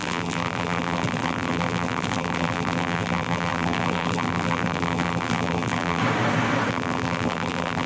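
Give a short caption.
Fire apparatus engine and pump running steadily at the fire scene.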